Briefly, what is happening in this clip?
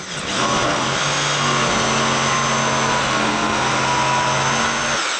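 Corded jigsaw cutting a circular hole in plywood, its motor running steadily as the blade saws through the board.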